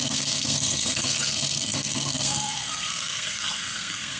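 Water running from a kitchen tap into a plastic measuring cup as it fills. It is louder for the first two and a half seconds, then softer while the tap keeps running.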